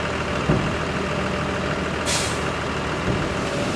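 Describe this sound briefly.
Barley pouring from a grain elevator spout onto a pile, with the elevator machinery running.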